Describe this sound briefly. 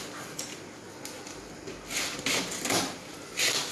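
Cardboard packaging being handled.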